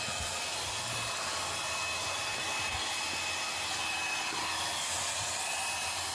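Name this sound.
hair dryer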